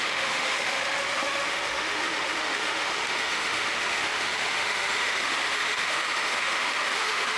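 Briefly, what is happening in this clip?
Case 2090 tractor's six-cylinder diesel engine running steadily at low speed as the tractor drives across gravel.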